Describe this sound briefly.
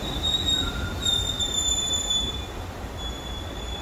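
R62 subway train rolling along a station platform.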